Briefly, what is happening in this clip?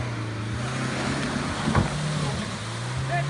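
Suzuki Jimny's petrol engine revving hard under load as it pushes through a muddy water ditch, with water and mud splashing.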